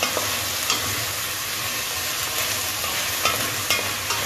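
Wooden spoon stirring vegetables in a stainless steel pot, scraping and knocking against the metal several times over a steady frying sizzle.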